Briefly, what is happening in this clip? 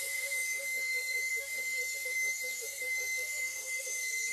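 CNC router's AMB rotary spindle motor running with a high steady whine and hiss while its cutter engraves lettering into a metal disc, with a fast pulsing undertone from the cut.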